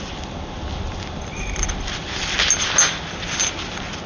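A few faint clicks and scrapes as two small plasma-cut steel pieces are handled in leather work gloves, clustered in the second half.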